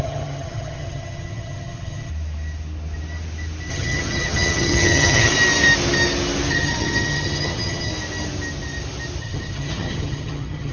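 A heavy truck's engine running low, then a long high-pitched brake squeal from a passing truck that swells about five seconds in and fades away.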